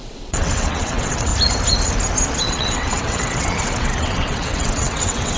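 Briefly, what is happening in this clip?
Layered nature ambience.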